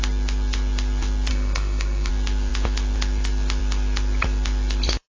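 Steady low electrical mains hum from the recording chain, with faint regular ticking and one slightly louder click near the end. It cuts off abruptly to complete silence about four and a half seconds in.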